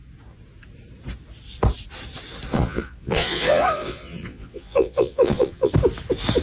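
A person laughing softly, first in a breathy burst a little before halfway, then in a run of short quiet pulses of about four or five a second. A couple of faint knocks come before it.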